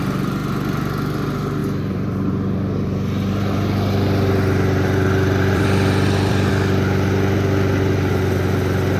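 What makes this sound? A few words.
lawn mower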